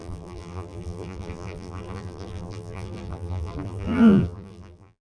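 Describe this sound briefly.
A pot of yukgaejang simmering on the stove, small bubbles ticking and popping faintly.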